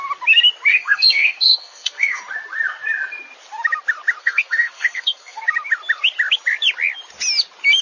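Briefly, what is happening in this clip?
White-rumped shama (murai batu) singing.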